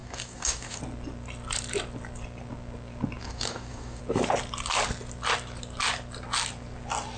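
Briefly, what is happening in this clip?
Close-miked chewing of pizza crust.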